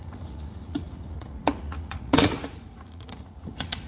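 Jaguar XF X250 plastic door card knocking and clicking as it is worked loose and pulled away from the door, its clips already popped out. There are a few scattered clicks, with one louder snap a little over two seconds in.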